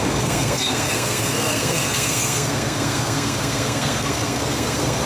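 Steady hum and din of a working metal fabrication shop floor, machinery running continuously, with a brief sharper sound just under a second in.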